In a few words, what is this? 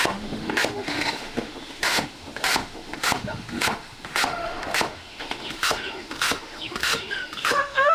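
cleaver chopping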